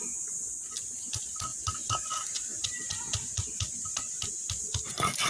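Stone pestle pounding garlic cloves and ginger on a flat stone grinding slab (shil-nora). Sharp separate knocks come about two to three a second, turning into faster, denser crushing near the end as the garlic breaks down into paste.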